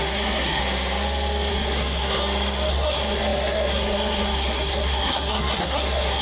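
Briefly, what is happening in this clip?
Skid steer loader engine running steadily, heard from inside the cab.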